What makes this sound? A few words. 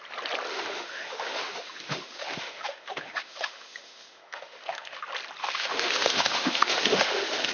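water lapping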